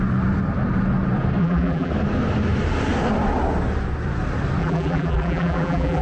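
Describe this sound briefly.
Steady rumble of road traffic crossing the bridge.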